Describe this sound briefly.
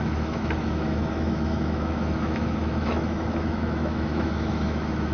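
John Deere 310SJ backhoe loader's four-cylinder diesel engine running steadily under hydraulic load as the rear hoe digs, lifts and swings.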